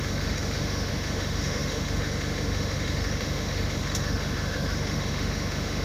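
A vehicle engine idling steadily: a low, even rumble with a regular fine pulse.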